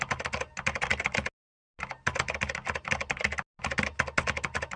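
Rapid computer-keyboard typing clicks, stopping for about half a second near the middle and again briefly a little later, timed to text being typed out on screen.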